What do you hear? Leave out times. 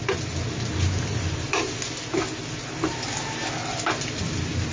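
Garlic cloves sizzling in oil in a nonstick frying pan, while a wooden spatula stirs them and knocks against the pan in irregular sharp clicks.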